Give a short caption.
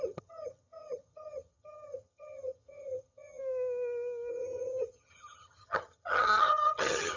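Alaskan Malamute puppy howling.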